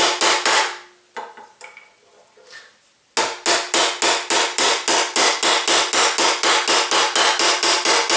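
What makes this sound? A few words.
hammer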